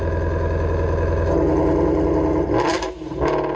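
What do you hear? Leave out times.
Ford Shelby GT350R's 5.2-litre flat-plane-crank V8 running just after a cold start, heard through its quad exhaust tips.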